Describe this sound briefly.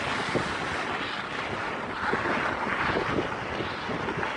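Wind rushing over the microphone from fast movement along a snowy track, a steady rough roar broken by many small crackles.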